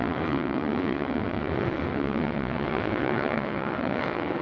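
Hellenic Air Force F-16 fighter jet's single turbofan engine during a low display pass: a steady, loud rushing jet noise that holds at an even level.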